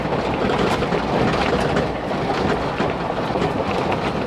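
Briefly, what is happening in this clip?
Ford Bronco driving over a rocky dirt trail, heard from inside the cab: a steady rumble of tyres on gravel with a dense run of small rattles and clatters.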